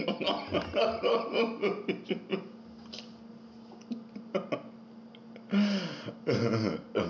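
A man laughing in a run of bursts, then a few more short bursts of laughter near the end, over a steady low electrical hum.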